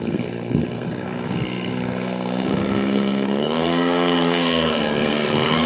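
Single-cylinder two-stroke Sachs 61cc petrol engine of a one-third-scale RC Taylorcraft running below half throttle as the model rolls across grass. Its pitch climbs about three seconds in, then wavers up and down, and it grows steadily louder.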